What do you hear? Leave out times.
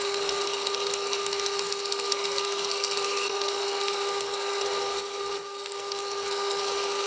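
Metal lathe running with a twist drill cutting into a grade 316 stainless steel block held in the four-jaw chuck: a steady machine whine with cutting noise over it, dipping briefly a couple of times.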